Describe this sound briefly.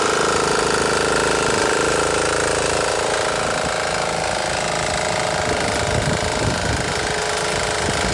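DNYSYSJ 196cc single-cylinder four-stroke diesel engine running loud and steady under load, driving a rear-tine tiller through soil. It makes a hard diesel clatter, and its note shifts a couple of times as the load changes.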